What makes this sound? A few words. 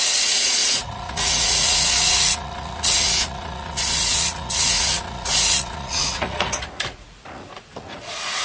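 airbrush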